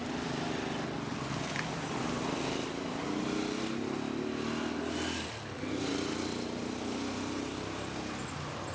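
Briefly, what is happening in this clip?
Busy city street traffic: car and auto-rickshaw engines running and vehicles passing, with people's voices mixed in.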